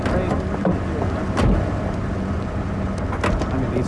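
Two knocks about three-quarters of a second apart, the second and louder a heavy thud like a car door being shut, over a steady low hum and faint background voices.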